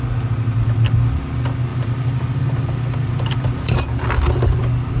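Hand screwdriver turning a screw into the plastic housing of a Shark NV500 upright vacuum, with faint clicks and scrapes. A sharp metallic clink comes about four seconds in. A steady low hum runs throughout.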